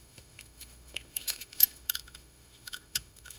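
Light clicks and taps of small metal and plastic parts being handled and seated by hand as the trigger is fitted back onto an air impact wrench housing. The loudest click comes about one and a half seconds in.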